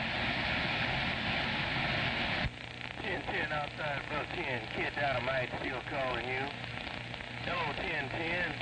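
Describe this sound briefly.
CB radio receiver on 27.025 MHz picking up distant skip stations on single sideband: several garbled, warbling voices talking over one another through static, with steady heterodyne tones underneath.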